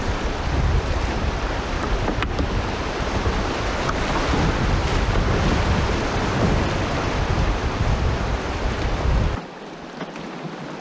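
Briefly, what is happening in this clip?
Rushing whitewater of a fast, shallow glacial river around a canoe, with heavy wind rumble on the camera's microphone.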